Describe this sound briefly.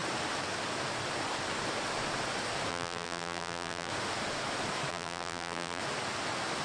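Cascading waterfall: water rushing steadily over rocks, an even, unbroken sound of falling water.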